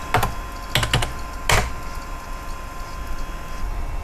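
Keystrokes on a computer keyboard: about five sharp clicks in the first two seconds, the last one the loudest, as a shell command is typed.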